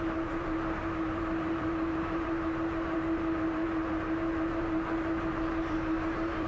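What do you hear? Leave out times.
Airport automated people mover cruising at a steady speed: a constant electric motor whine over the rolling noise of the car on its concrete guideway.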